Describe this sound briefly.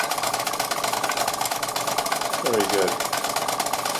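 Model vertical steam engine running on compressed air and driving a 1930s Doll & Co tinplate mill by a drive line: a steady, fast mechanical clatter of the engine and the spinning mill wheel that does not change.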